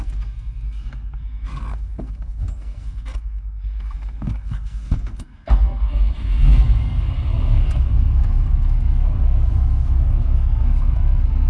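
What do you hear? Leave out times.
1972 Ferrari Dino's V6 engine being started.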